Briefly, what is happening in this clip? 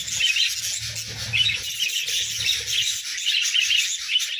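A flock of budgerigars chirping and chattering, many birds at once in a dense, busy chorus.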